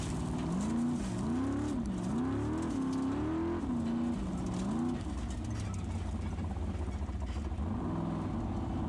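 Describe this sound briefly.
Formula Offroad car's engine heard from inside the cockpit, running steadily.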